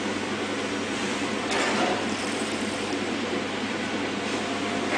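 Electric plastic spiral coil binding machine running steadily, its motor and feed rollers giving a continuous mechanical rumble that grows briefly louder twice, about two seconds in and near the end.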